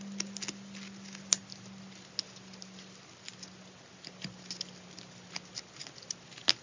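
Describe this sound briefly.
Hobby knife blade cutting and shaving a small wooden bird carving in quick short strokes: dry scraping and clicking of the blade in the wood. The cutting comes in two spells.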